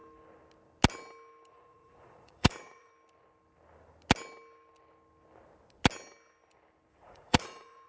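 Korth Mongoose revolver firing .38 Special rounds, five shots evenly spaced about a second and a half apart. Each shot is followed by a clear metallic ring that fades over about a second.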